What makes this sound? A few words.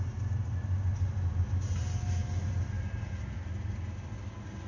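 freight train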